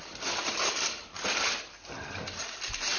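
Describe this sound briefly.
Gift paper crinkling and rustling in several irregular bursts as a present is unwrapped.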